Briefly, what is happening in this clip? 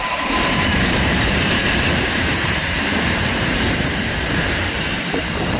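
N700-series Shinkansen passing through the station without stopping at about 185 km/h, slowed for the tight station curve.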